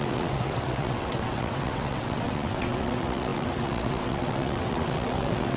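Steady hissing ambience with a faint low hum and scattered light ticks.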